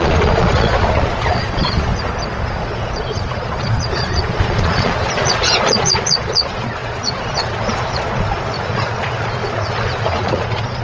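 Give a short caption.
Water lapping and splashing around a small boat on open bay water.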